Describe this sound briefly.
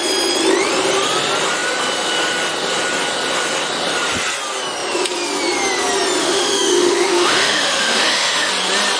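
Electric air blower running, blowing dust out of a laptop's cooling fan and heatsink: a steady rushing noise with whining tones that glide up and down in pitch.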